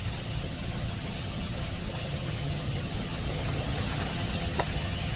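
Steady outdoor background noise: a low rumble with a faint steady high whine, broken by one short click about four and a half seconds in.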